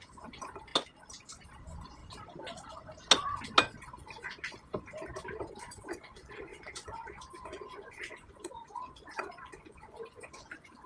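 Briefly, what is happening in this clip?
Metal tool clinks and clicks from a T-handle socket wrench turning and knocking against bolts and engine parts while a scooter's fuel-injection parts are refitted, coming at irregular moments.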